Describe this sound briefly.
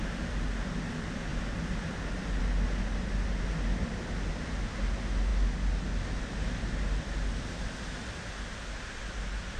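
Airport terminal ambience: a steady hiss of ventilation and distant activity.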